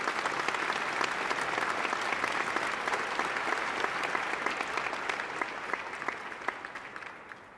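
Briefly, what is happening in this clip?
A crowd applauding: many hands clapping together.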